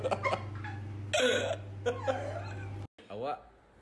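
A person's voice talking and laughing over a steady low hum, with a loud outburst about one and a half seconds in. The sound cuts off abruptly just after three seconds.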